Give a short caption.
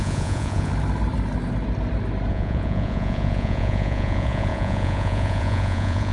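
Hitachi mini excavator's diesel engine running steadily with an even low hum while the arm and bucket are worked.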